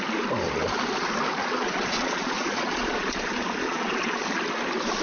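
Small, rocky mountain creek babbling steadily as it runs over and between mossy stones.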